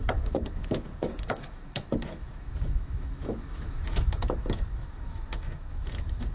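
Irregular clicks and knocks of a ratchet and socket turning two small tail-light mounting nuts off inside a Tesla Model S rear light recess, with rattles of the surrounding trim.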